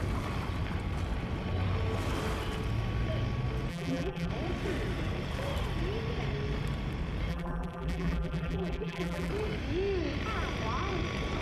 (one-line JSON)
{"title": "Smíchovská pláž", "date": "2011-04-07 12:51:00", "description": "Radios on the Smíchov beach near Železniční most are being re-tuned in realtime according to sounds of Vltava - Moldau. Underwater sonic landscapes and waves of local boats turn potentiometers of radios. Small radio speakers bring to the river valley voices from very far away…", "latitude": "50.07", "longitude": "14.41", "altitude": "187", "timezone": "Europe/Prague"}